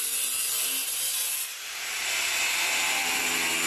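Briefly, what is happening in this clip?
Angle grinder cutting into the sheet steel of a truck cab, running continuously with its motor note shifting under load.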